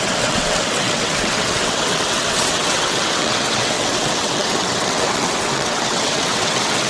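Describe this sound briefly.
Mountain stream spilling over a low cascade into a rocky pool: a steady, unbroken rush of water.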